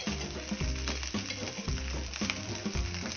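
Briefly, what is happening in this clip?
Rice sizzling in oil in a hot nonstick wok while a wooden spatula stirs and scrapes it across the pan, with a couple of sharper knocks of the spatula against the wok. A low, even pulsing runs underneath.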